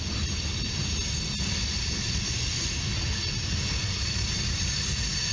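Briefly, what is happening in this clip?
Freight cars (tank cars and covered hoppers) rolling past, with a steady low rumble of wheels on rail.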